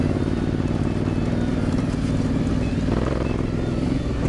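Honda CRF1000L Africa Twin's 998 cc parallel-twin engine running steadily under way on a dirt trail, with wind noise over it; the engine note dips briefly near the end.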